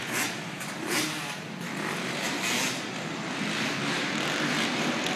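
Motocross dirt bike engines revving and accelerating around the track, over a steady noisy background.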